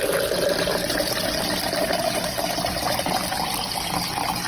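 Hot cappuccino pouring from a drink dispenser's tap into a stainless-steel tumbler, a steady stream whose pitch rises slowly as the tumbler fills.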